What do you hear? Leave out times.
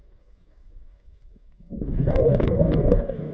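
Scuba diver breathing through a regulator underwater.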